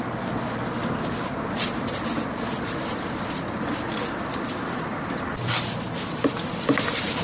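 Goat kids' small hooves stepping and rustling in straw bedding, with a few short sharp taps, most of them between about five and a half and six and a half seconds in, over a steady faint background hiss.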